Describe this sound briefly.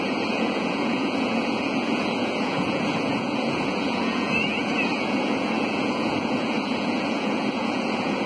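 Steady, even rushing noise with no clear strikes, footfalls or voices standing out above it.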